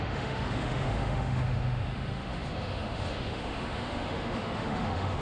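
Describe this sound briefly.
Steady road and traffic noise with heavy low rumble, heard from a moving bicycle.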